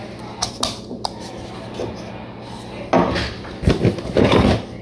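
3D-printed plastic spool adapter parts being handled and fitted together. Two light clicks come just under a second in, then scraping and rubbing of plastic from about three seconds in to near the end.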